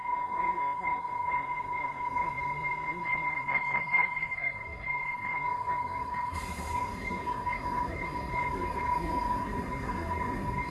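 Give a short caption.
Trinity Railway Express commuter trains.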